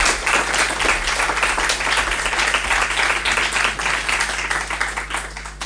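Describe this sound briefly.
Audience applauding.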